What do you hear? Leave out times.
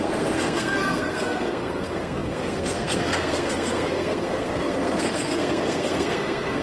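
Canadian Pacific Holiday Train passing close by.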